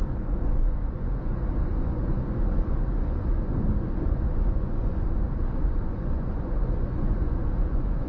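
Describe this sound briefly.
Steady road and tyre noise heard from inside a car's cabin at freeway speed, a low rumble with little change in level.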